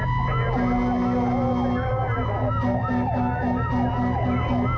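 Several fire engine sirens sounding together: one long, slowly rising wail, with a warbling siren repeating about twice a second over it. A low horn-like tone starts about a second in, then pulses about twice a second.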